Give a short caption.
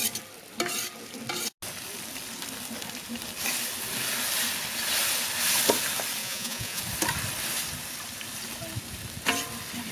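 Sliced onions and carrots sizzling as they fry in oil in a metal wok.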